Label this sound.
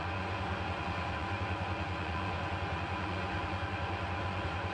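lathe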